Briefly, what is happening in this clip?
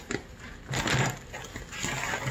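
Pieces of crocodile leather rustling and flapping as they are lifted, shaken out and dropped back onto a pile.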